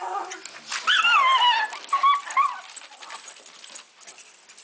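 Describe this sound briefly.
Cairn terriers whining and yipping excitedly.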